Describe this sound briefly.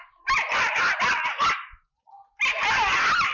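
Two dogs, one of them a Jack Russell terrier, barking in rapid high-pitched volleys. The barking comes in four bursts with short breaks between them.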